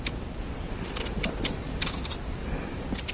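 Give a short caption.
Small knife paring the skin off a raw potato: quiet, quick, irregular crisp cuts and scrapes.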